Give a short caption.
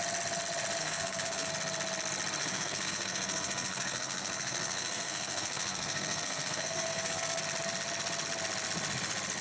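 Pathescope 200B 9.5mm cine projector running with film threaded and the lamp off, its first test run: the motor and film mechanism run steadily with a continuous whine.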